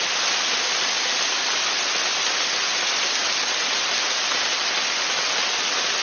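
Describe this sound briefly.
Rain falling steadily on a porch and its surroundings: a dense, even hiss that holds level throughout.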